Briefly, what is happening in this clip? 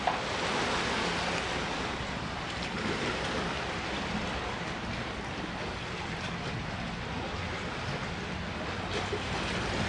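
Sea waves washing onto a beach.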